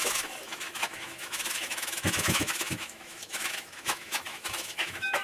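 Sponge scrubbing a ceramic sink basin by hand in rubber gloves, with uneven rubbing and scraping strokes and small knocks, while a thin stream of tap water runs. A short high squeak comes near the end.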